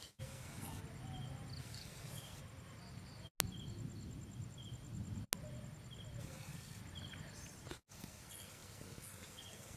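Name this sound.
insects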